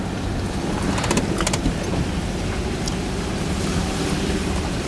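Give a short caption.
Jeep engines running at low revs while crawling over a rocky trail, with scattered sharp clicks and crunches of stones under the tyres.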